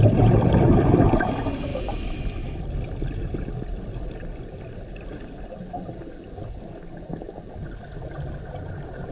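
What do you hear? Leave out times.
Scuba diver's regulator heard underwater.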